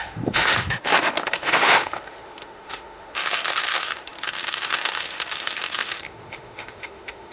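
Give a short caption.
Ares AM015 Honey Badger airsoft electric rifle (AEG) firing: a quick run of shots.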